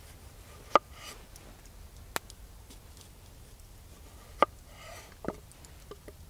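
Kitchen knife slicing a cucumber lengthwise on a wooden cutting board: a few sharp knocks as the blade comes through onto the board, the loudest about a second in, with faint crunching of the cucumber between them.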